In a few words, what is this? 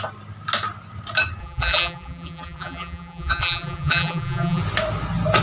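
cutlery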